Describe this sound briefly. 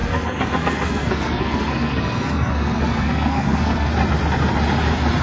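Heavy earthmoving machine's diesel engine running steadily under load.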